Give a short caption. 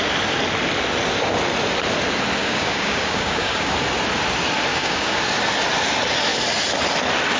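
City street traffic on rain-wet roads: a steady hiss of tyres and engines of passing cars.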